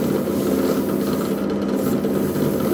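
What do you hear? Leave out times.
Bench drill press motor running steadily with a hum, spinning a cut-off toilet-brush head that polishes an oiled wooden tool handle.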